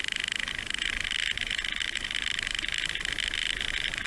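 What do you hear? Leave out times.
Steady crackling, hissing underwater noise picked up by a camera towed on a trolling line.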